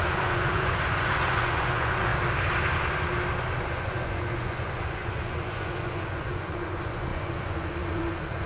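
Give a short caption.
Airbus A330 airliner's jet engines running as it rolls out on the runway after landing, spoilers raised.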